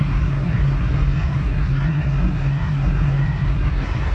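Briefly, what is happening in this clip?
Diesel tractor engines idling steadily as they warm up, a constant low hum.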